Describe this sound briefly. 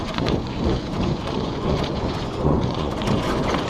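Wind buffeting the camera microphone while cycling: a steady, gusting rumble.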